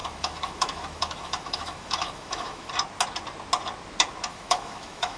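Light, irregular ticks, about three a second: water dripping from a sawmill's blade-lube line with its valve opened.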